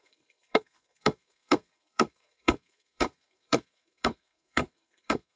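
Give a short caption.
A hammer striking a wooden plank bench: a few scattered blows.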